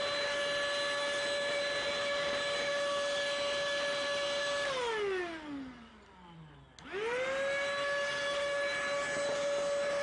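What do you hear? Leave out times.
Cordless handheld vacuum running with a steady whine, sucking caked dust out of a projector's vent grilles.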